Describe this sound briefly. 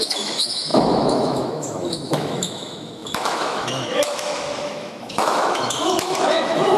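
Hand pelota rallies in a trinquet court: the hard ball smacking off bare hands, the walls and the floor in sharp repeated impacts, with voices calling out between shots.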